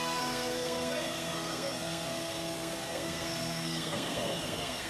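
Biesse Rover 35 CNC machining centre running: steady machine noise with several high whines. About four seconds in, the highest whine drops in pitch and fades.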